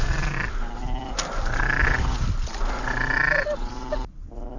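Diver-duck calls: a string of short, rolling, croaking growls, roughly one a second, over a rushing noise that drops away near the end.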